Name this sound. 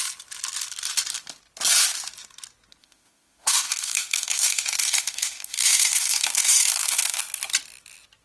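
plastic beads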